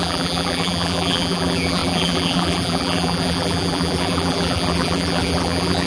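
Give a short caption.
Steady high-pitched chorus of insects trilling without a break.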